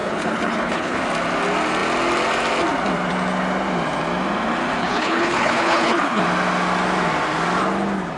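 Car engine revving up and dropping back about three times over a loud, steady rushing noise, as when a car does burnouts or donuts. It eases off shortly before the end.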